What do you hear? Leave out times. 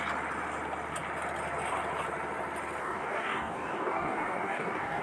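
An engine running steadily, with scattered knocks and clatter over it.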